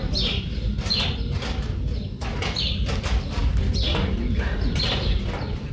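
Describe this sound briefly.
A small bird chirping repeatedly.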